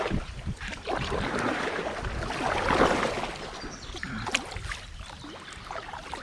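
Water splashing and sloshing around a small boat, with wind rumbling on the microphone.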